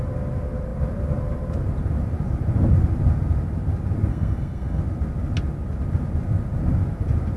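ICE high-speed train running at speed, heard from inside the passenger car: a steady low rumble of wheels and running gear that swells briefly about three seconds in.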